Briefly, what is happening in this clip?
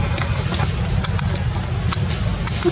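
Outdoor background noise: a steady low rumble with a few short, sharp clicks scattered through it.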